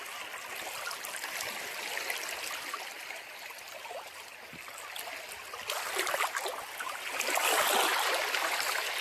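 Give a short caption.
Ocean surf.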